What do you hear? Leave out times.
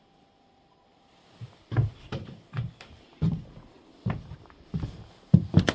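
Footsteps on wooden floorboards, hollow thumps from the planks.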